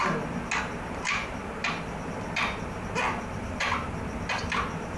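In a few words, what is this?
parakeet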